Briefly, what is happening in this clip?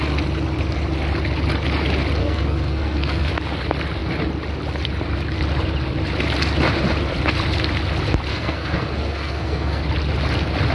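A boat engine drones steadily and low, with wind buffeting the microphone and waves washing.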